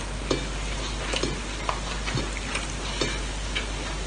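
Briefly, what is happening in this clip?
A person eating with his hands: irregular small clicks and smacks of chewing, and of fingers working rice and sausage on a plate, over a low steady hum.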